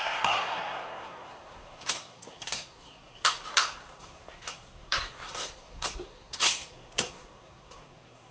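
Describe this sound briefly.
A single shot from a Steyr SSG08-A1 .308 Win bolt-action rifle with an Otter Creek Labs Hydrogen suppressor.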